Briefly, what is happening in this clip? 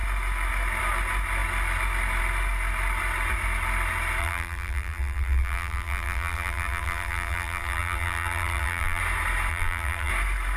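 BMW S1000RR inline-four engine idling steadily, heard up close from a camera mounted on the bike.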